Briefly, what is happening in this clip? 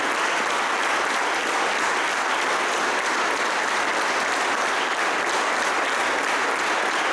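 Audience in a large hall applauding steadily and continuously.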